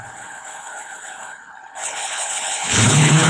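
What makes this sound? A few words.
power tool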